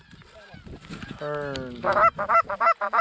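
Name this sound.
goose call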